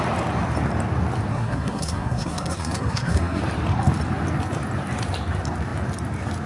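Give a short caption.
Light metallic jingling and clinking from a walking dog's leash hardware, coming and going, over a low background rumble.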